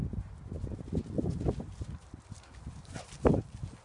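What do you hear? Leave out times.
Irregular soft thumps of running footfalls on grass.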